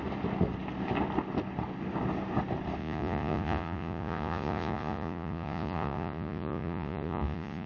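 Toyota LandCruiser 300's twin-turbo V6 diesel engine pulling under load as the 4WD climbs a rutted, rocky track, with frequent clicks and knocks from stones under the tyres.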